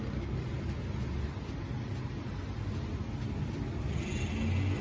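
Steady street traffic noise: a continuous low rumble of passing motor vehicles.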